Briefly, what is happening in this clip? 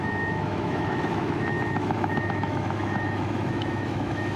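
Komatsu PC200 hydraulic excavator's diesel engine running steadily under digging load, with hydraulic and mechanical working noise, and a single-pitch warning alarm beeping evenly throughout.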